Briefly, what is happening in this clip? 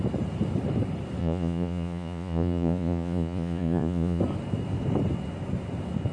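Wind buffeting the microphone: a loud, irregular, fluttering rumble, with a faint steady high whine underneath.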